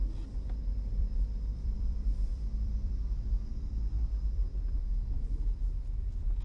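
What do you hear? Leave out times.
Steady low rumble of a car's engine and tyres heard from inside the cabin while it drives.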